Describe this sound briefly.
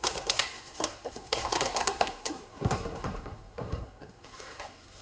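Toothbrush scrubbing a plastic toy vehicle's hull in a sink of soapy water.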